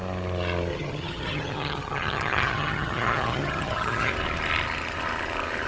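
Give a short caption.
Van's RV-4 single-engine propeller plane flying aerobatics.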